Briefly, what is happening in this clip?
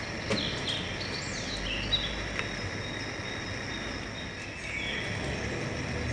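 Outdoor ambience.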